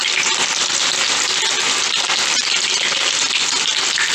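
Chicken kabab pieces deep-frying in hot oil in a kadai: a steady crackling sizzle, with a long spoon stirring them through the oil and a couple of faint clicks. The kababs are midway through frying, changing colour as they cook.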